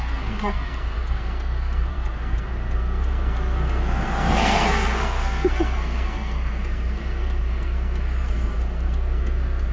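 Steady low road and engine rumble heard inside a moving car's cabin, with a rush of noise swelling and fading about four and a half seconds in as an oncoming vehicle passes.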